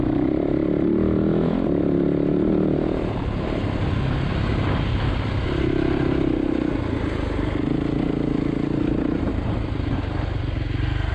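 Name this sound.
motorcycle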